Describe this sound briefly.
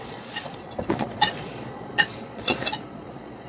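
Kitchen handling noises during baklava making.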